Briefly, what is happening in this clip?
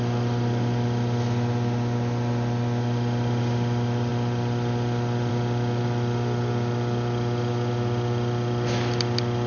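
Steady electrical hum: a low buzz with a ladder of even overtones, unchanging throughout, with a few light clicks and taps scattered through it.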